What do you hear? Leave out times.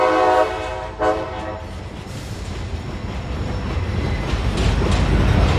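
CSX freight train's boxcars rolling past, wheels clacking over the rail joints.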